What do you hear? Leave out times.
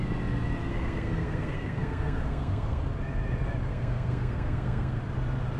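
BMW S1000RR's inline-four engine heard from the saddle under way.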